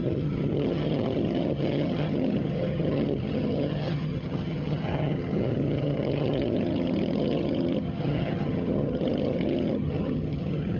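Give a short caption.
Onboard sound of a pit bike racing on a dirt motocross track: its engine revs up and falls back over and over as the rider accelerates, shifts and brakes through the corners.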